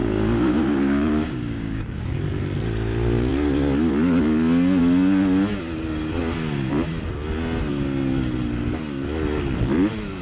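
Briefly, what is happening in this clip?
KTM 250 SX-F's four-stroke single-cylinder engine revving hard and dropping back over and over as it accelerates, shifts up and rolls off for corners and jumps around a motocross track, heard close up from the bike itself.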